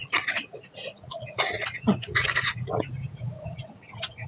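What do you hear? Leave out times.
A person eating: chewing small meatballs and noodles with wet mouth clicks, and a spoon or fork now and then clinking against a ceramic bowl in short, scattered taps.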